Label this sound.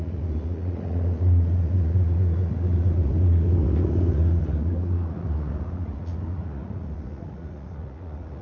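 bus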